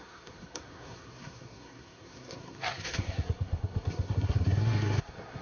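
Motorcycle engine running at idle, then revved as the bike pulls away: a pulsing engine note that gets much louder from about two and a half seconds in and dips sharply just before the end.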